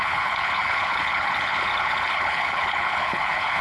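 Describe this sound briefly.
Steady hiss of an underwater recording, heard through a camera's waterproof housing, with a few faint clicks now and then.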